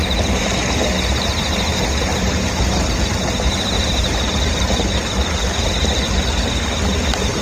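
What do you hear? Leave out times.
Steady open-air ambience: a high-pitched chorus of calling animals held throughout over a low wind rumble.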